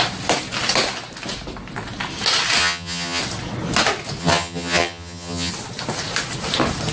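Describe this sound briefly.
Packing tape being torn off a large cardboard shipping box and the cardboard flaps pulled open: irregular ripping, crackling and knocking of cardboard.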